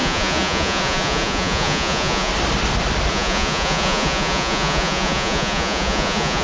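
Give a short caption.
Tropical-storm-force wind blowing steadily through trees with driving rain, a dense unbroken rush of noise, with low rumbling from wind buffeting the microphone.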